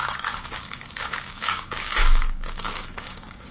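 Plastic trading-card pack wrapper crinkling as it is handled and opened, with a dull thump about one and a half seconds in.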